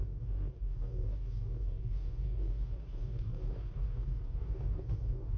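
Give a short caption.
Bicycle rolling over cobblestone paving, heard through the bike-mounted camera: a loud, continuous low rumble with a dense rattle of small jolts from the stones.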